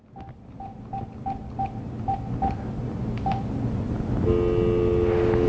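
Telephone: a run of about eight short, same-pitch beeps with clicks as keys are pressed. From about four seconds in comes a steady two-tone dial tone.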